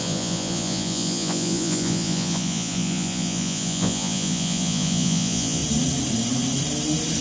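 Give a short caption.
Steady hiss of a 50-watt CO2 laser cutter's air assist over a steady low machine hum from the laser's fan and cooling gear.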